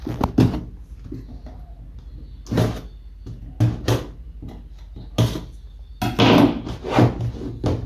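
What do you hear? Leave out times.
Kitchen knife cutting the seal stickers on a cardboard smartphone box, and the box being handled on a desk: a series of short scrapes and knocks.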